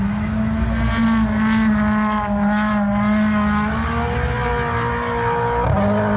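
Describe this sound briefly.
Rally car engine revving hard as the car drifts past on snow and ice, its note climbing and holding high.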